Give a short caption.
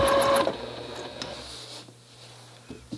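Juki 2010 home sewing machine quilting with a ruler foot, running at a fast, steady stitching speed.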